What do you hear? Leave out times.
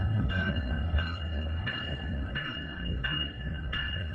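Train rumbling close by.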